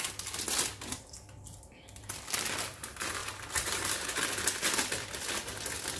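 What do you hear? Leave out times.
Wire-mesh kitchen sieve being shaken and tapped over a glass bowl as powdered cake mix is sifted.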